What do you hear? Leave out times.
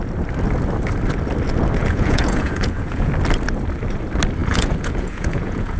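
Mountain bike running fast down a rough singletrack trail: continuous rattling and sharp knocks from the bike and camera mount over stones and roots, with tyre noise and wind on the microphone.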